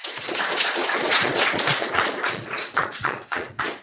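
Audience applauding: many hands clapping together in a dense patter that starts at once and thins to scattered claps near the end.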